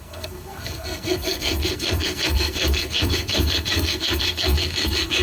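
Hacksaw cutting through a cast pewter sprue clamped in a bench vice, in steady, evenly repeated strokes that start about a second in.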